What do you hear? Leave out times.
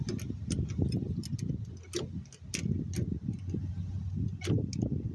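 A spanner clicking and ticking irregularly on the metal as it tightens a new bleed nipple into a rear drum-brake wheel cylinder, over a steady low rumble.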